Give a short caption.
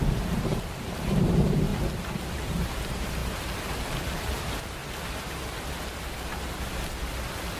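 Steady rain with rolls of thunder.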